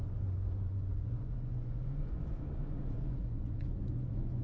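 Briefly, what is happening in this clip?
Subaru Forester SJG's turbocharged flat-four engine running under load, its revs rising and falling as it is driven hard.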